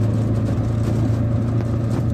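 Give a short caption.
Motor vehicle engine running steadily with road noise, heard from inside the moving vehicle.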